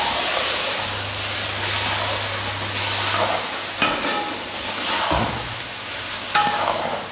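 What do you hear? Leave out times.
Tamarind water going into a large pot of hot fried spice masala, with a steady loud sizzle. A ladle stirring knocks against the pot a few times.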